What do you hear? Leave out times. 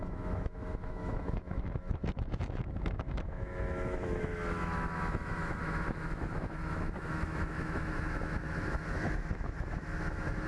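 Outboard motor of a 25-foot Blue Wave bay boat running at speed under way, with wind buffeting the microphone.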